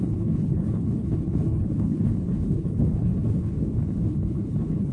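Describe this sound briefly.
Steady low rumble of a Boeing 737 airliner's jet engines and rushing air, heard inside the passenger cabin as it climbs out after takeoff.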